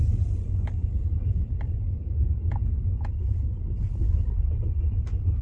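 Steady low rumble of a passenger train carriage in motion, heard from inside, with a few faint sharp clicks scattered through it.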